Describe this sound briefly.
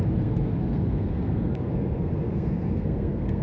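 Airliner cabin noise during landing: a steady, loud rumble of engines and rushing air, with a faint steady hum running through it.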